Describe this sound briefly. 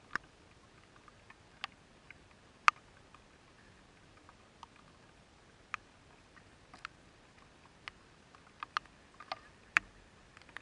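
Scattered raindrops tapping on a car's windshield, heard from inside the car.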